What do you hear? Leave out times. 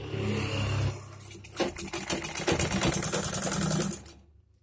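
Usha sewing machine stitching a zip onto track suit fabric.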